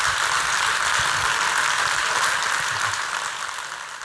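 Audience applauding: dense, even clapping from many hands that fades away near the end.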